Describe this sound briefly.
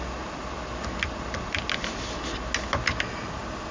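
Buttons on a Mercedes COMAND NTG 2.5 head unit clicking as they are pressed to scroll and open menus: a scattering of short, sharp clicks, some in quick pairs or threes, over a faint steady hum.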